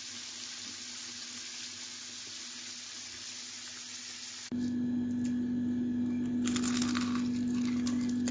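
Flour-coated chicken pieces sizzling in hot oil in a frying pan, a steady even hiss. About four seconds in it cuts off abruptly to a steady low hum with a few faint clicks.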